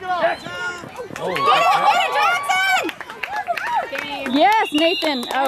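Sideline voices calling and shouting, at times several at once, with no clear words.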